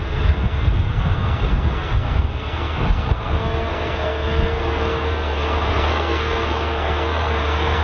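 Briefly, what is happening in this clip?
Volvo EC300DL excavator working while it loads a Volvo A25E articulated dump truck.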